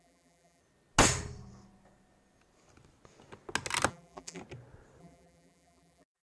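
A single shot from an Altaros M24 .22 PCP air rifle about a second in: a sharp crack that dies away within about half a second. A couple of seconds later comes a quick run of sharp mechanical clicks as the rifle's action is worked.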